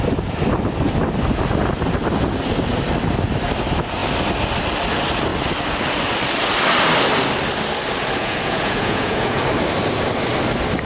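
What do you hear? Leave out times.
Wind rushing over the microphone held out of a moving train's window, with the train's running noise underneath.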